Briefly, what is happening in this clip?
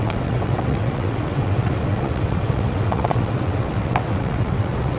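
Steady faint background hiss with a low hum, broken by a few soft, scattered clicks.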